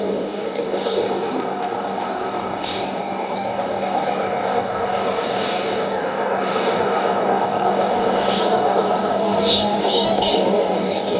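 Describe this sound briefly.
Class 59 diesel engine sound, an EMD two-stroke V16, played by an OO-gauge model's DCC sound decoder through its small speaker. It runs steadily and grows louder as the model approaches.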